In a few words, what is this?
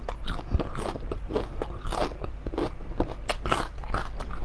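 eating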